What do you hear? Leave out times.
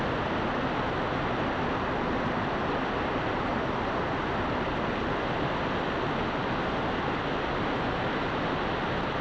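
Loud, steady rush of water.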